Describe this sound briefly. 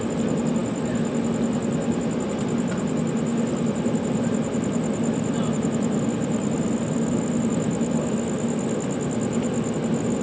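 Amtrak GE P42DC diesel locomotive standing at the platform with its engine running.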